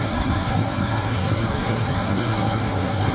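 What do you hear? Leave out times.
Airliner cabin noise on the approach to landing: the steady drone of the jet engines and the rush of air past the fuselage.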